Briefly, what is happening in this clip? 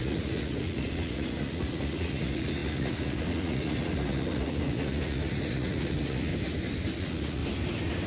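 Freight cars of a mixed manifest train rolling past close by: a steady rumble of steel wheels on the rails with a continuous clickety-clack.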